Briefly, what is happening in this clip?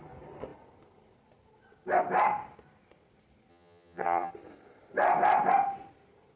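A dog barking repeatedly in short, irregular bursts.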